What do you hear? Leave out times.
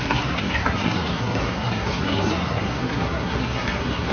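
Chicken breast strips deep-frying in a wok full of hot oil.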